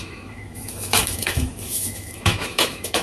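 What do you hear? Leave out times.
Kitchen things being handled: a scattered series of sharp clicks and light knocks, about ten, over a faint background.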